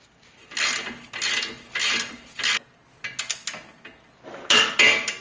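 Socket wrench ratcheting as it runs the castellated nut down onto a tie rod end stud, several short strokes of ratchet clicking. About four and a half seconds in come two sharp metallic clicks close together as the nut is tightened toward 55 ft-lb.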